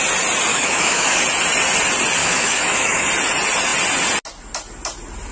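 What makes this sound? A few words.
marble cutter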